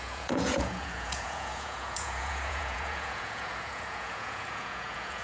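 Two sharp knocks in quick succession, about a quarter second apart, over a steady low hum that stops about three seconds in.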